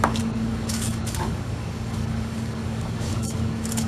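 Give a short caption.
Kitchen knife slicing and scraping along an eel on a cutting board: scattered light scrapes and clicks, with a couple of sharper knocks, over a steady low hum.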